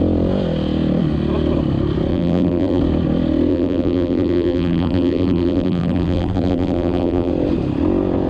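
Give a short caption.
Kawasaki KX450F four-stroke single-cylinder dirt bike engine running under load on a trail ride, revs rising and falling as the throttle is worked, with clattering from the bike over rough ground.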